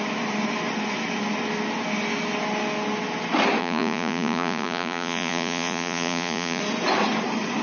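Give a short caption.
Hydraulic rock breaker on a JCB JS215 tracked excavator hammering into rock as a rapid, continuous rattle.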